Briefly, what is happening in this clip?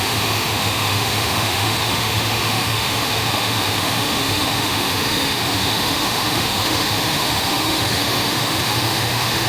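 IAE V2500 turbofan on an Airbus A320 running during its engine start.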